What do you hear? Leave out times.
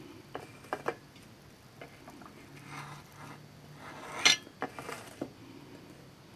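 Knife slicing soft cooked sweet potato on an enamel plate.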